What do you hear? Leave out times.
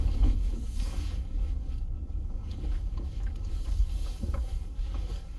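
Low rumble of a Honda Element driving, heard inside the cabin, with two brief breaks.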